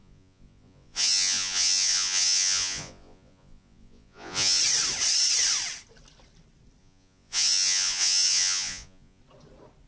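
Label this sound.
electric reel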